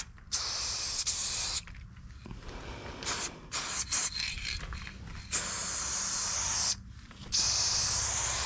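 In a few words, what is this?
spray paint can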